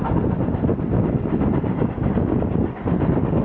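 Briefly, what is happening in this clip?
Steam-hauled passenger train running at speed, heard from an open carriage window. A steady rush of wheel and track noise mixes with moving air.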